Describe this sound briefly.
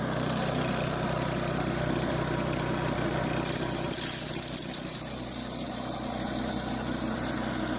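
Small single-cylinder pull-start gas engine on a K&M rock crusher running steadily, its tone shifting a few times.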